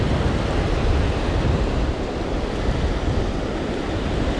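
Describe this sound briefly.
Shallow surf washing and lapping over a flat sandy beach, with wind buffeting the microphone in uneven gusts.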